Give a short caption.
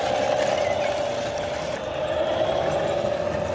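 Tamiya Scania R730 radio-controlled truck driving past and away with its tanker trailer: a steady mechanical whine from its drive that wavers slightly in pitch and slowly fades.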